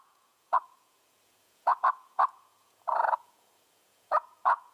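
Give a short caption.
Turkey yelping.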